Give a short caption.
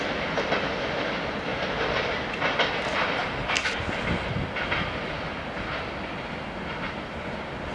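Freight train of tank wagons rolling past, its wheels clattering over the rail joints.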